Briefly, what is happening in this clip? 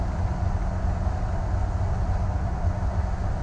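Steady low rumble of a Thor Vegas motorhome driving at highway speed, heard from inside the cab: engine, tyre and road noise with a faint steady hum over it.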